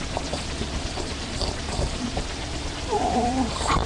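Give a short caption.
Desk items handled and set down on a wooden desk.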